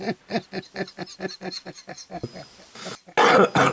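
A man laughing in a rapid run of short breathy pulses, about four a second, that tail off. A short, louder burst follows near the end.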